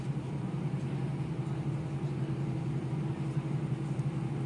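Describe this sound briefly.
Steady cabin noise of an Airbus A320-200 taxiing, heard inside the cabin over the wing.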